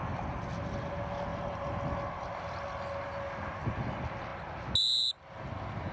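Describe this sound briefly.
Dog-training whistle.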